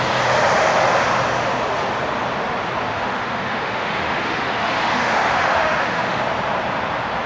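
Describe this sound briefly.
Street traffic noise.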